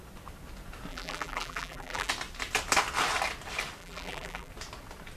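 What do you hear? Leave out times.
Gift wrapping paper crinkling and rustling as a wrapped present is unwrapped by hand, in two spells of handling.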